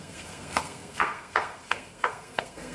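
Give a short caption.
Silicone spatula stirring a thick mashed-potato mixture in a glass bowl.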